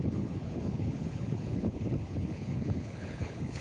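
Wind buffeting the microphone in a low, uneven rumble, with the wash of the sea behind it.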